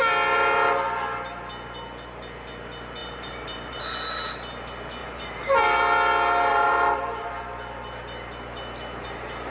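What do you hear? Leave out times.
Norfolk Southern diesel locomotive's air horn sounding three blasts.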